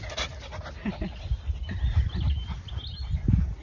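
A dog panting close by, with wind rumbling on the microphone.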